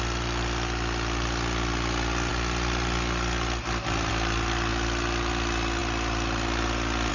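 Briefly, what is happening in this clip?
Diesel tractor engine sound for a toy tractor towing a stuck truck.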